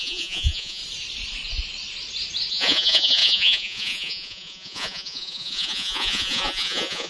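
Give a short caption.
Songbirds chirping and trilling outdoors.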